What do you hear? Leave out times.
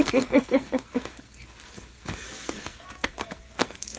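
Sharp clicks and rattles as a feather-and-wire cat toy is flicked about and batted at by a cat.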